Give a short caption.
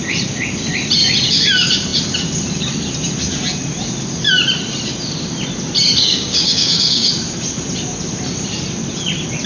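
Rainforest ambience.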